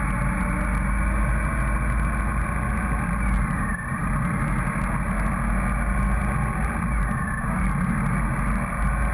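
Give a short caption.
Motorcycle riding at motorway speed in a group of motorcycles, with its engine running under a loud, steady rumble of wind on the bike-mounted microphone. The engine note dips and rises a few times.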